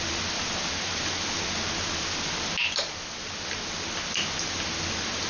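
Steady low hiss of a quiet small room, broken by a sharp click about two and a half seconds in, a second small click just after it, and a fainter tick a second and a half later, as makeup tools are handled on a counter.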